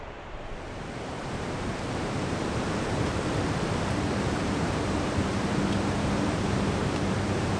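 Mountain stream rushing over boulders in white-water cascades, a steady rush that swells up about half a second in.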